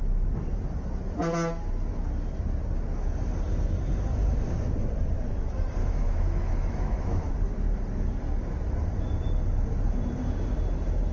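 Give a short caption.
City bus engine running with a steady low rumble, heard from inside the cabin amid street traffic. Vehicle horns honk over it.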